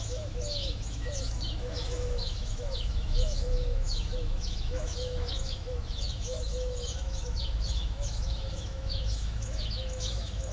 Georgioupoli, Crete, soundscape with pigeons
standing at the kids zone...
Georgioupoli, Greece, 3 May, 16:10